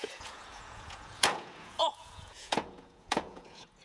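Four sharp knocks and thuds of a car's body panels, the loudest about one and a half seconds in: a Citroën C15's bonnet being shut and its door closing.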